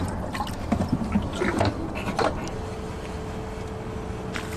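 Two sharp knocks about half a second apart at a boat's fish box as a keeper snapper goes in. A faint steady hum comes in just before the middle.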